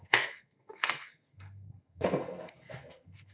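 Hands handling a metal card tin and its packaging: a few short scrapes and knocks, with a longer rustle about two seconds in.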